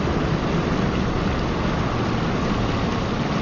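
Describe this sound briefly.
Waterfall: a steady rush of water spilling down a rock cascade.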